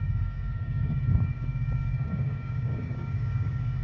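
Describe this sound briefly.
TasRail diesel-electric locomotives (TR09, DQ 2011 and TR07) climbing a grade under load with a freight train.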